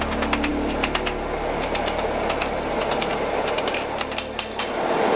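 Hand hammer striking a red-hot steel knife blade on an anvil: quick, light, uneven blows, two or three a second, over a steady low machine hum that fades near the end.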